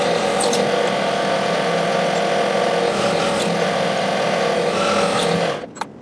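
Benchtop milling machine's spindle running steadily while a number 7 twist drill bores holes in an aluminium plate, a steady machine whine. It stops abruptly near the end.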